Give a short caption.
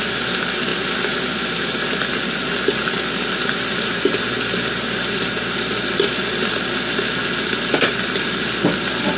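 Steak frying in butter in a frying pan under a loosely set glass lid: a steady sizzle with scattered sharp pops.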